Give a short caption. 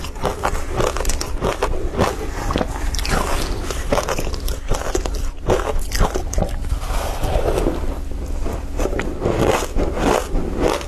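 Close-miked crunching of shaved ice dusted with matcha powder, bitten and chewed in a rapid, unbroken run of crunches.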